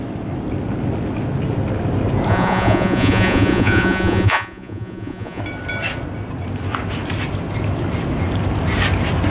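Rustling noise that swells slowly twice, broken about halfway by a sharp click, with a few light metallic clinks.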